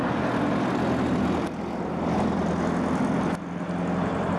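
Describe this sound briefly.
A motor vehicle engine running steadily, a low hum with noise over it, changing abruptly a few times.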